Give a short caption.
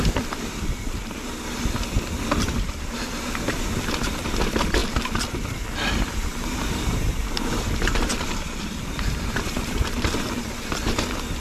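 Mountain bike riding fast down a rocky trail: steady wind on the microphone and tyre rumble, with frequent short knocks and rattles from the bike over rocks and roots.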